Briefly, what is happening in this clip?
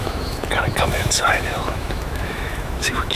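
Men whispering in short, hushed exchanges, with scattered light crackles and snaps of footsteps on dry twigs on the forest floor.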